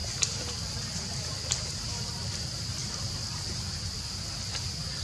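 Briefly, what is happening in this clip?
Steady high-pitched insect drone over a low rumble, with a few faint clicks.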